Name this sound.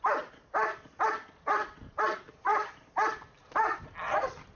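dog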